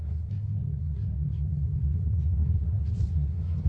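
A low, steady rumbling drone that slowly swells in level, with a few faint soft ticks above it.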